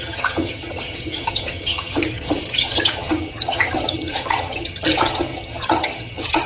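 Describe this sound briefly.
Milk being stirred with a metal spoon in an aluminium pan while condensed milk is poured in: liquid swishing, with the spoon scraping and clicking irregularly against the pan.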